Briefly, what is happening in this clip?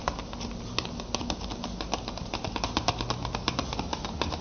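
Rapid, continuous fingertip tapping on a small hard handheld object, a dense run of light clicks.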